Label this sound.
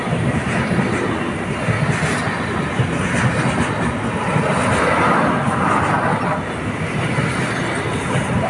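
freight train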